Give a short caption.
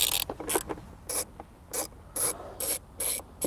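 Quarter-inch-drive hand ratchet clicking in short irregular runs as screws on the airbox cover are backed out.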